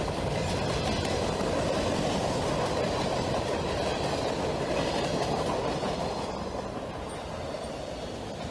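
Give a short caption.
Freight cars of a fast Norfolk Southern mixed freight rolling past at speed: steel wheels rumbling and clicking on the rails.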